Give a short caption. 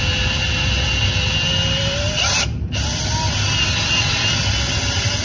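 Cordless drill running slowly, its 1/4-inch bit drilling out a stripped bolt hole in a cylinder head to take a HeliCoil thread insert.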